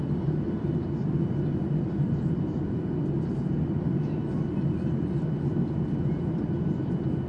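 Steady cabin noise of a Boeing 737-800 in flight: the low, even roar of its CFM56 turbofan engines and the air rushing past the fuselage, heard from a window seat, with a faint thin steady whine above it.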